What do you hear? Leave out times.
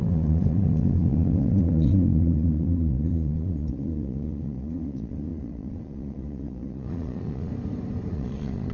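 Steady low rumble and hum of an Airbus A321neo's CFM LEAP-1A jet engines at taxi power, heard from inside the cabin.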